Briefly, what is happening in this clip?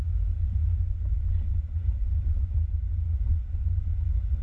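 Heavy, steady low rumble of a 1990 VAZ 21063 driving slowly along a bumpy dirt track, picked up by a camera mounted on its bonnet.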